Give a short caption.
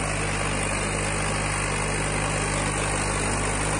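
Massey Ferguson 241 DynaTrack tractor's three-cylinder diesel engine running steadily under load while pulling a tillage implement, growing slowly louder as it comes closer.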